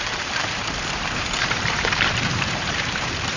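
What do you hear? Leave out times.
Front of a slowly advancing lava flow: a steady crackling and clinking of its crust and loose rock blocks, over a low rumble.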